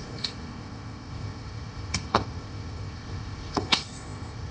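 A few sharp metallic clicks of a stainless-steel knife blade touching the whetstone, coming in two quick pairs a little over two seconds in and near four seconds, over a low steady hum; no grinding strokes are heard.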